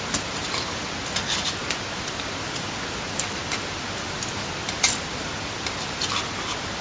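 Bare copper wire strands clicking and scraping against each other as they are pulled apart by hand, in scattered light ticks, with one sharper click about five seconds in.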